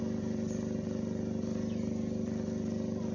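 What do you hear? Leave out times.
Steady low mechanical drone, like an engine running at constant speed, with a few faint short high chirps over it.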